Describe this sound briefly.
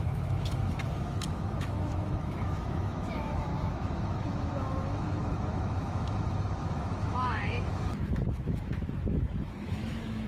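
Road noise inside a moving car.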